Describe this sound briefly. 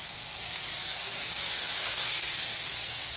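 Bacon strips and frozen burger patties sizzling steadily on a hot Blackstone flat-top griddle as more bacon is laid down.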